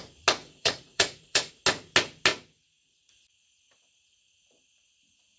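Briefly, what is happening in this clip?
Hammer blows on a bamboo roof frame, coming in quick runs of several strikes with single knocks between them.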